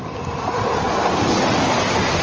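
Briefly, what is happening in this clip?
Rushing, clattering roar of an express train's passenger coaches passing at speed close alongside on the adjacent track, heard from the open doorway of a moving local train with wind buffeting the microphone.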